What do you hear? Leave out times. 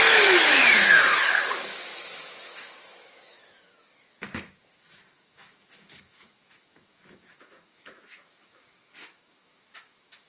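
Einhell RT-BS 75 belt sander, mounted in a home-made tilting sanding table, running steadily.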